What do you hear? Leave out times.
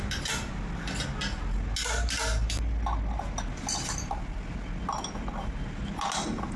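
Scattered metal clicks and clinks of hand tools (screwdriver, open-end wrench) working on a bicycle rear hub's axle and bearing cone, over a steady low background rumble.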